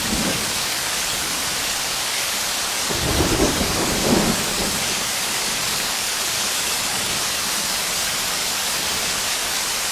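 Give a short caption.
Heavy monsoon rain pouring steadily, a constant hiss, with deep rolls of thunder swelling and fading a few times.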